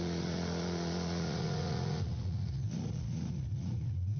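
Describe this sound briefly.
Lifted full-size truck's engine running hard at high revs as it drives through a deep mud hole.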